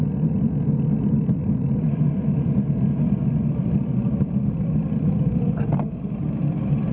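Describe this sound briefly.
Steady rush of wind on the microphone of a bicycle-mounted action camera while riding, mixed with road noise.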